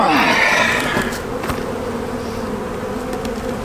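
Honeybees from an opened hive buzzing steadily. In about the first second there is a louder, noisy burst as the wooden deep hive box is handled.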